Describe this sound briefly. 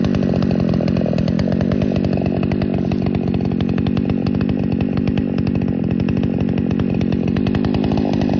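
Ported Husqvarna 288XP chainsaw running steadily at full throttle on an Alaskan chainsaw mill, ripping through a white oak log.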